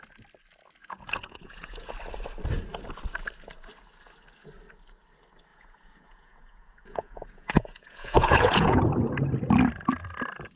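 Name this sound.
underwater water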